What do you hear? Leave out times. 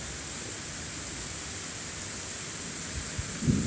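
Rain falling steadily with a hiss.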